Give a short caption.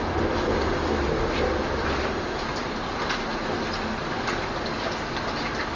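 Steady rain hiss with raindrops ticking irregularly.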